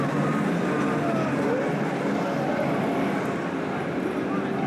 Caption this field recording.
Lively street ambiance into one of the main commercial street of the center of Amsterdam.